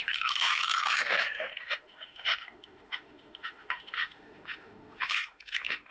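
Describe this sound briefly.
Close-miked eating of pani puri: crisp hollow puris cracked open with the fingers and bitten whole, with wet chewing and small crackles throughout and four louder bursts of crunching.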